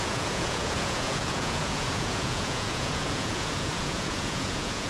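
Steady rush of falling water from a waterfall on the Borovniščica stream, which is running high.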